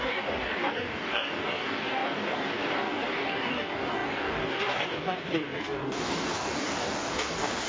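Steady, dense background noise with a low rumble and scattered voices over it; a man says a few words near the end.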